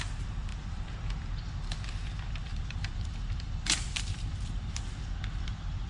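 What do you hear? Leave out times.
Masking tape and paper being pressed and pulled over a windshield opening: a few short crackles and tears.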